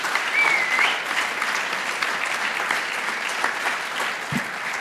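Audience applauding, a steady clapping that tapers off a little near the end.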